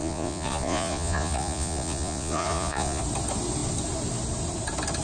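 Scattered light metallic clicks and ticks as brake pads and their spreader springs are handled and pressed into the abutment clips of a Nissan Rogue front caliper bracket.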